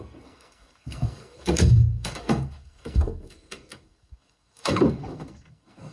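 Interior closet door handled and swung open: a cluster of thunks and knocks, loudest about one and a half seconds in, followed by two more knocks later on.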